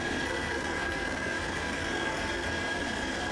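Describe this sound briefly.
Cabin noise inside a UH-60 Black Hawk helicopter in flight: its twin turboshaft engines, rotor and transmission make a loud, steady din with a high, steady whine over it.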